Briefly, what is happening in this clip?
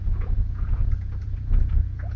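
A car's engine running and its drive noise heard from inside the cabin while driving slowly, a steady low drone that shifts pitch a little as it changes speed.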